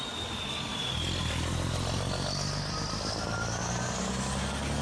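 Volvo F16 truck's straight-six diesel engine running as the tractor pulls a tanker trailer around. It gets louder about a second in and then holds steady.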